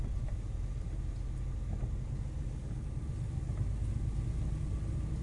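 Steady low drone of a semi-truck's engine and tyres on a wet road, heard from inside the cab.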